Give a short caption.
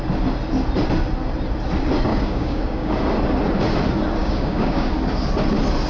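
Koumi Line railcar heard from inside while under way: a steady rumble of wheels on rail, with clicks over the rail joints now and then.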